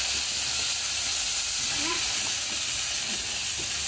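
Garlic and dried anchovies frying in oil in a pot on a portable gas stove: a steady, loud sizzle.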